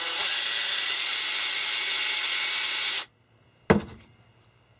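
Cordless drill spinning a chamfering bit against the inside edge of a small aluminium part: a steady grinding hiss for about three seconds that cuts off suddenly. The bit is almost dull. About a second later comes a single sharp knock.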